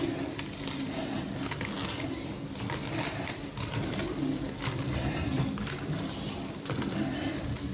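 Plastic basket wire being threaded and pulled through a woven plastic-wire basket rim: faint scattered clicks and rustles of the stiff wire against the weave. A low cooing runs behind it throughout.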